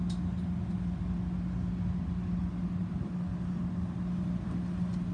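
CTA 2600-series rapid transit car running at a steady speed, heard from inside the car: a steady rumble with a constant low hum.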